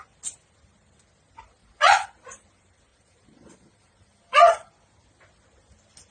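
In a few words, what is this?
animal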